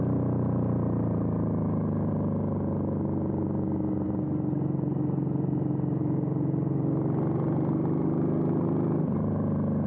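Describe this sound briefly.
Suzuki VL800 Volusia's 805 cc V-twin running under way, its exhaust note sliding down and up with the throttle.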